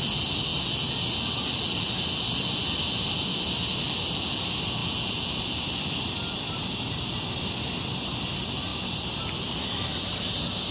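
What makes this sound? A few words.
insects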